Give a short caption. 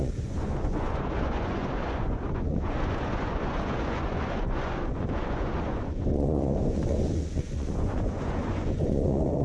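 Heavy wind buffeting on a GoPro's microphone while skiing downhill at about 27 km/h: a loud, steady rumble.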